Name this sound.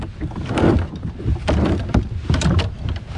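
kayak paddle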